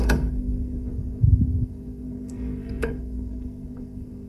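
Steady low electrical hum from the bench power setup while its voltage control is turned by hand. A few faint clicks and a short low knock about one and a half seconds in.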